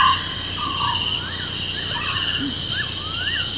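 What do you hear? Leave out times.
Dusk or night savanna ambience: a steady chorus of insects such as crickets.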